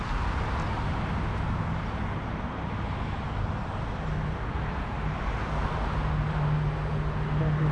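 Road traffic and wind noise on the microphone of a moving bicycle. About halfway in, a vehicle's low, steady engine drone comes in and grows louder toward the end as it approaches.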